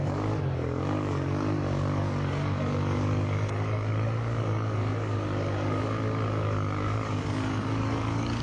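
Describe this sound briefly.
Quad (ATV) engine running hard under load, its pitch wavering up and down as the machine churns through deep mud.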